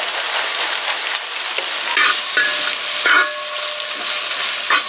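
Hot oil and masala sizzling in a large metal pan as crushed fried onions are tipped in. From about two seconds in, a spoon scrapes against the pan a few times as they are stirred.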